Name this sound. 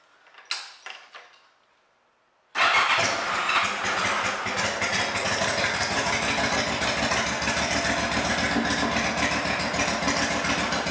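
motorcycle engine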